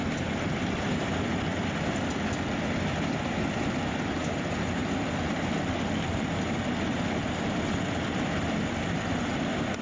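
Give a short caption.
Yanmar YH85 rice combine harvester running steadily under load as it cuts lodged rice in a waterlogged paddy, its diesel engine and cutting and threshing machinery making one continuous din.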